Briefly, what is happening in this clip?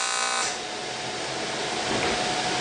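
AC TIG welding arc on aluminum, a steady high-pitched buzz with hiss running while the torch lays a bead along a T-joint.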